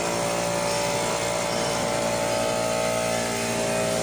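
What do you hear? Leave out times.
Stick (arc) welding: the welding arc crackling and hissing steadily as the electrode burns, with a steady hum under it.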